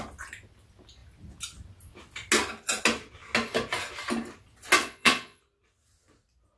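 Metal spoons clinking and scraping against ceramic bowls during a meal, with eating sounds, in a quick irregular run of clicks that is busiest in the middle and stops about five and a half seconds in.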